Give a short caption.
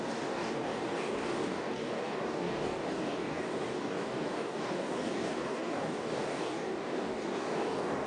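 New York City subway trains running past: a steady, loud rumble of cars on the rails.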